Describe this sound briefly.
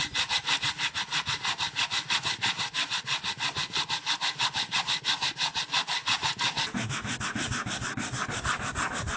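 A block of dried skipjack tuna (katsuobushi) sanded by hand on sandpaper: fast, rhythmic rasping, stroke after stroke.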